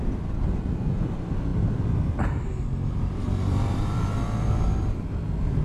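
Suzuki GSX-8S's 776cc parallel-twin engine on the move, heard under heavy wind rush on the microphone as the bike slows into a bend. A short sharp sound comes about two seconds in, and the engine note stands out more clearly for a couple of seconds after it.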